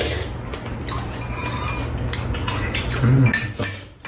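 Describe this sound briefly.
Metal spoons and chopsticks clinking and scraping against bowls and a frying pan during a meal, in many short clicks over a low steady hum.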